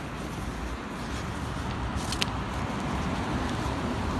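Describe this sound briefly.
Street ambience heard while walking: steady road-traffic noise.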